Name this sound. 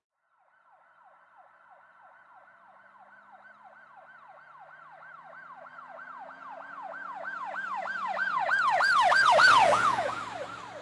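police siren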